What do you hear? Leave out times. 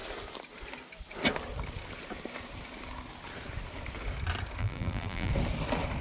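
Trek Fuel EX 5 29er mountain bike rolling over dry grass and dirt.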